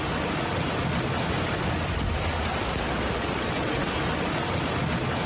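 Steady rain falling on trees and open ground, an even hiss of drops that doesn't let up.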